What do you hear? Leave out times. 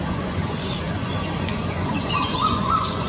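Steady high-pitched chirring of insects.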